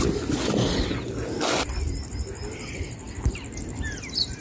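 A woven plastic sack rustling and crinkling as it is handled, in short bursts for about two seconds and stopping abruptly. Then faint birds chirping outdoors.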